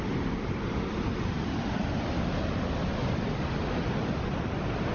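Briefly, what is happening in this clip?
Steady roar of Horseshoe Falls at Niagara, a dense rush of falling water, with wind rumbling on the microphone.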